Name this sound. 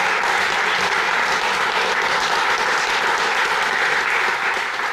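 applause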